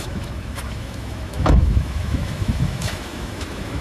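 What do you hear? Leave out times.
Thumps and handling noise around a 2012 Kia K5.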